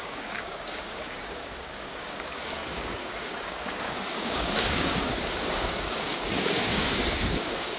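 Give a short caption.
Sea water washing and surging around seaweed-covered concrete on the shore, with wind on the microphone.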